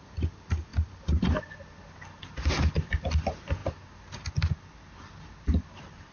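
Computer keyboard being typed on: faint, irregular key clicks, busiest about two and a half seconds in.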